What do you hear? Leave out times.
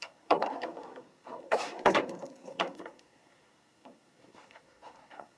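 Handling noise from baiting fishing gear.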